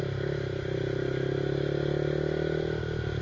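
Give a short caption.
Yamaha R15's single-cylinder engine with an Akrapovic exhaust, running under way.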